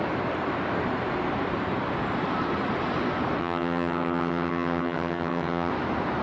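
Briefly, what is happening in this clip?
Diesel-electric locomotive hauling a train as it approaches.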